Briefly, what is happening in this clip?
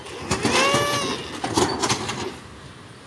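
Metal roller shutter of a shopfront being pushed up, rattling along its guides.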